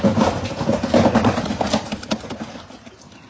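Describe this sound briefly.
Live carp flopping and slapping inside a black plastic tub as it is loaded and handled, with knocks and clatter of the tub.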